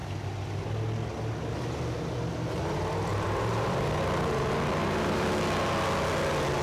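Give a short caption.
Formula speedboat's engine running at speed as the boat accelerates past.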